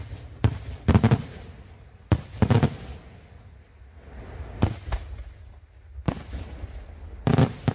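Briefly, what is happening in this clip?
Daytime fireworks display: aerial shells bursting overhead in a dense, irregular series of sharp bangs.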